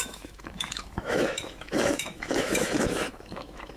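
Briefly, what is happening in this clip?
Close-miked slurping of noodles in sauce, a series of loud slurps drawn in one after another, with chewing and chopsticks clinking against a ceramic bowl between them.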